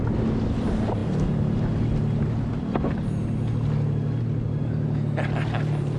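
Jet ski engine running steadily, its pitch shifting slightly now and then.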